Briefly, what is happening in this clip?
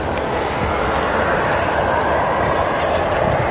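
Airbus A340-300's four CFM56 turbofan engines running at taxi idle, a steady rushing jet noise that stays even.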